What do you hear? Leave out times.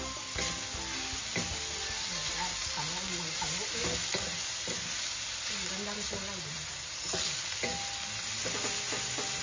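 Chicken and bell pepper strips sizzling in a hot stainless steel wok while a wooden spatula stirs and tosses them.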